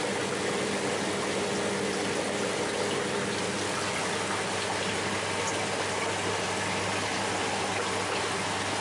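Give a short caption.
Steady hum and water rush of a reef aquarium's circulation pumps, with a few faint ticks.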